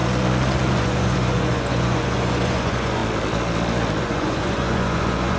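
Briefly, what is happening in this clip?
Small engine of an off-road vehicle running steadily while riding, with wind rushing on the microphone.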